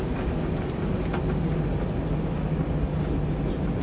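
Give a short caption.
Cabin noise inside an Airbus A320 rolling along the runway after touchdown: a steady low rumble from the engines and the wheels on the runway, with a steady hum under it. A few light clicks or rattles come through now and then.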